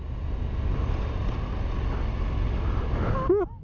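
Husqvarna Norden 901 parallel-twin motorcycle riding on a gravel road: a steady rush of wind, tyre and engine noise, heaviest in the bass. The rider gives a short laugh near the end.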